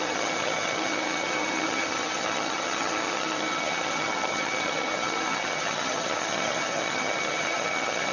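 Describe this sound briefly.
Walita food processor motor running steadily, chopping two cups of parsley with no water added. A steady whine rides over the motor noise.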